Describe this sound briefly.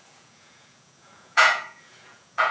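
A man's sharp, forceful breaths, about six short puffs spaced irregularly, with one longer breath shortly before the last puff, as he strains through a held single-leg isometric ankle exercise.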